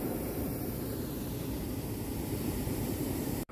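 Hot air balloon's propane burner firing, a loud steady rushing blast that cuts off suddenly near the end.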